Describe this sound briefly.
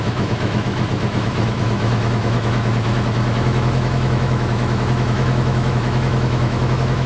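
Honda CB500 Four's air-cooled inline-four engine running at a fast idle, freshly started after an oil soak of its cylinders.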